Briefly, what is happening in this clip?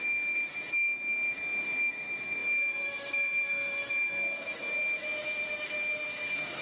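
Forklift running as it is driven and manoeuvred through a course.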